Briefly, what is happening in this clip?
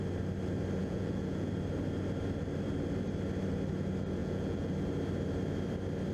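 Skyranger Classic microlight's engine and propeller droning steadily in cruise flight, heard from inside the cockpit, with an even rush of air underneath.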